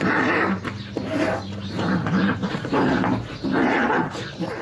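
Two cats fighting, yowling in a string of about five loud cries roughly a second apart.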